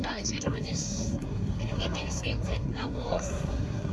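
People talking over a steady low rumble, with a voice rising and falling in pitch about three seconds in.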